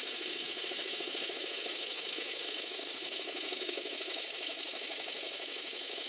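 Stuart Models Twin Launch twin-cylinder model steam engine running on compressed air: fast, even exhaust beats over a steady hiss of air. Its valve timing is being set on the eccentrics, and it is running smoothly.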